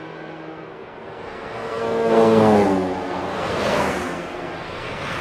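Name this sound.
car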